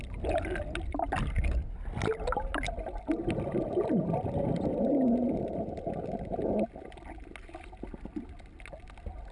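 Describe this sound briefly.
Muffled water sounds picked up by a camera held underwater: swishing and gurgling that swells in two louder stretches.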